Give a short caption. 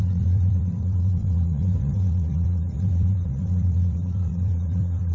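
Demolition derby car's engine idling with a steady low rumble, heard from inside the stripped-out cabin.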